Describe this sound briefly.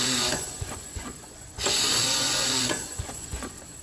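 Powder auger filling machine cycling.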